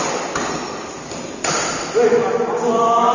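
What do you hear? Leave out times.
Badminton rackets striking a shuttlecock.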